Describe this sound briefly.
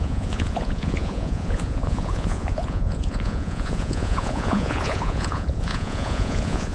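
Kayak paddle strokes in calm canal water: the blades dipping in and dripping, with small splashes and light knocks.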